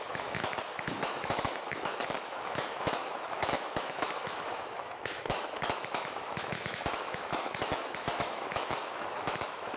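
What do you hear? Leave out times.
Aerial fireworks going off in a continuous barrage.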